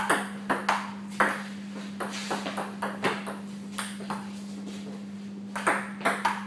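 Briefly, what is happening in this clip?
A table tennis ball clicking off the paddles and table in quick rallies, about five bursts of rapid clicks separated by short pauses, over a steady low hum.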